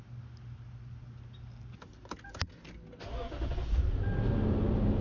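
A few sharp clicks, then about three seconds in a motor in the Lexus GX460 starts up and runs with a loud, low, steady hum.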